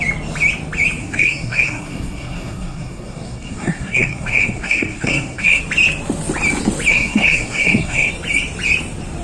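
Young duckling peeping: short high calls, about three a second, in a brief run, then a pause of about two seconds, then a longer run of about five seconds.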